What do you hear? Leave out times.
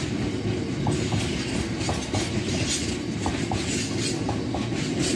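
Freight train of biomass hopper wagons rolling past at a level crossing: a steady rumble with the clickety-clack of wheels over rail joints and occasional short squeaks.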